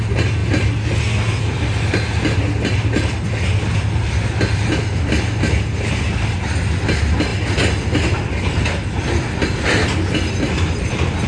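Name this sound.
freight train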